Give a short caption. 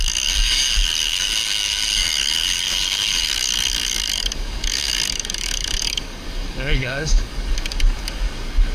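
Penn Senator 12/0 big-game reel with line being pulled off it against the drag.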